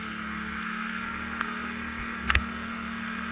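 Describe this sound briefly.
An ATV's engine running under way.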